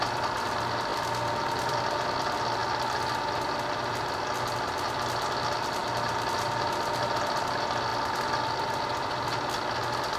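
Vertical milling machine running with its face-milling cutter spinning, as the cutter is brought down to touch off on the part. A steady whine runs over a low hum that pulses about once a second.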